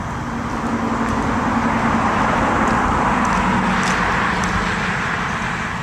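A car driving past on the road: its tyre and engine noise swells to a peak about two and a half seconds in and then fades, and the engine tone drops in pitch as it goes by.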